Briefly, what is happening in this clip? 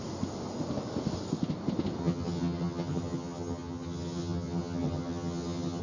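High Speed Train's Mk3 coaches rolling past as the train pulls away, wheels clicking over the rail joints.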